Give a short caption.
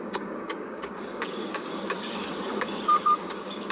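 Steady road and engine noise inside a moving car's cabin.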